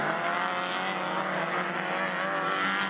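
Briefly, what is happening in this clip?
Several Fiat race car engines running hard together, their pitches rising and falling over one another as the cars race past on a dirt circuit.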